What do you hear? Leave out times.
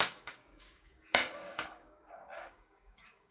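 Knitting needles (10 mm) clicking against each other while purl stitches are worked in thick yarn: about eight sharp clicks at uneven intervals.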